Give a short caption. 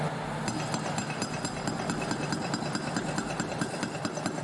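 Hydraulic breaker on a Cat tracked excavator hammering concrete in rapid blows, over the excavator's running diesel engine.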